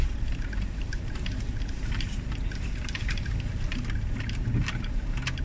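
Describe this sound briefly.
Pickup truck driving over a rough, rutted sand track, heard from inside the cab: a steady low engine and road hum, with frequent short clicks and rattles as the truck jolts over the uneven ground.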